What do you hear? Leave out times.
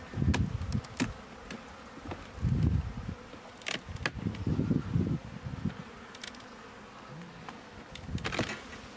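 Honeybees buzzing over the open hive while a metal hive tool scrapes and knocks on the wooden top bars, clearing off wax bridges (burr comb) built in autumn. Sharp clicks come at uneven intervals.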